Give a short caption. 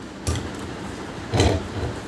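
A planter and crystal-bead candle holders being handled and set down on a tray: a few short knocks and clinks.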